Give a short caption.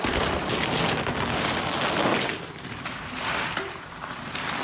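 Mountain bike, a Marin Rift Zone Carbon 29er, rolling over a gravel and dirt forest trail: crunching tyre noise with scattered clicks and rattles.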